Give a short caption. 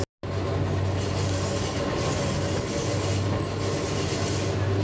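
Vintage electric tram in motion, heard from its open upper deck: a loud, steady low hum of motors and wheels running on the rails.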